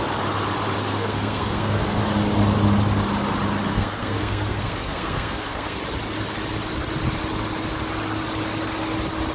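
Water from a hose pouring and splashing onto muddy ground, with a steady low hum underneath.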